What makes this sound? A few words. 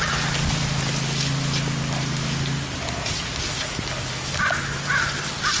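bird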